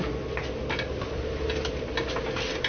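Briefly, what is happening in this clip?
Scattered light clicks, knocks and rustles of clothes and small objects being handled, over a faint steady hum.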